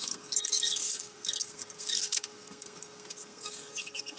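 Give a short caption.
Metal frame tubes and parts of an Otter X-Over ice-fishing shanty being handled and fitted together: scattered clinks, rattles, knocks and scrapes in irregular bursts, over a steady hum.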